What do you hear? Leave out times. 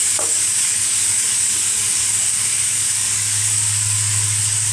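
Grated carrot sizzling in hot ghee in a metal kadhai, with sharp clinks of a metal slotted spoon stirring against the pan.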